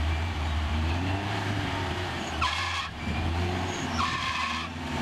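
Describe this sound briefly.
Lifted Toyota rock crawler's engine revving under load as it crawls up a granite ledge, its pitch rising and falling with repeated throttle blips.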